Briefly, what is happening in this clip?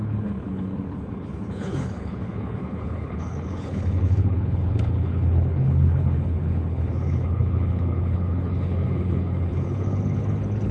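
12-valve Cummins 5.9 L inline-six diesel running, heard from inside the pickup's cab while driving.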